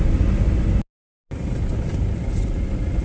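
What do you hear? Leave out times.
Car driving on a wet, puddled road, heard from inside the cabin: a steady low rumble of engine and tyres.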